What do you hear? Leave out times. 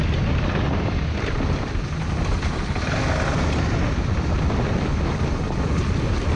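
Wind buffeting the microphone while riding, a steady deep rumble with a hiss above it and no engine note.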